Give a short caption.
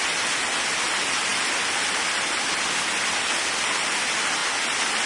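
Waterfall: a steady, unbroken rush of falling water, mostly a bright hiss with little low rumble.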